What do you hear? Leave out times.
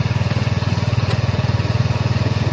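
Tuk tuk's engine running steadily as it travels along the road, a constant low drone.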